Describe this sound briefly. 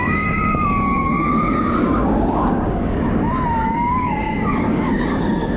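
Roller coaster in motion at speed: steady wind rush and track rumble.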